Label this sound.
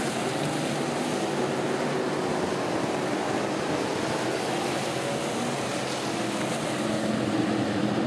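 race car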